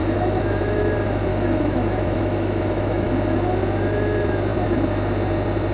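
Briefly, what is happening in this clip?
A 50 W CO2 laser cutter running a job in MDF: a steady hum and whir of the machine and its fume extractor.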